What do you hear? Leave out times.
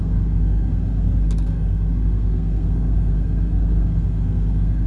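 A ship's engine running steadily with a low rumble, heard from on deck.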